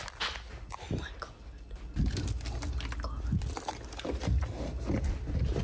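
Rustling and irregular low thumps of a phone being carried by someone walking in socks on a concrete floor, with muffled footsteps.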